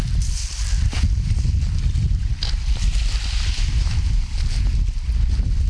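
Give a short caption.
A small freshwater stream runs over pebbles into the sea with a steady rush of water.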